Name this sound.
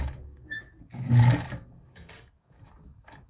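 sewing machine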